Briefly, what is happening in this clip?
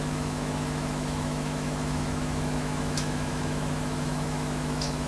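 Steady electrical hum with a background hiss in a pause between speakers.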